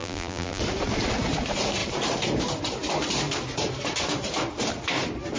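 Doves cooing, with many irregular sharp clicks and knocks scattered through.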